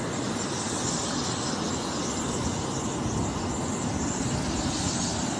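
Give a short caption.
Aircraft engines running: a steady roar with a thin, high, steady whine over it.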